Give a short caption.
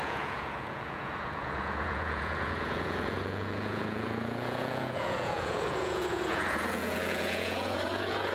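Heavy trucks, among them a Scania tractor unit with tall open exhaust stacks, driving past one after another with loud pipes. The engine note repeatedly rises and falls as they pull through the gears and pass by.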